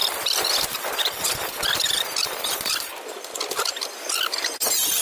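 Concrete blocks and hand tools knocking and clinking as blocks are set on hard soil, a quick run of short sharp clicks and scrapes; about four and a half seconds in, a shovel scrapes through dirt and gravel.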